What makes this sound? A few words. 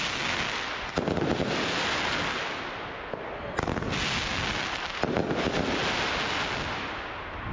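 firework battery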